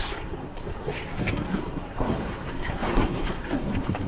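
Wind rushing over the microphone with sea water washing around a small boat, an uneven noisy rush with no clear mechanical tone.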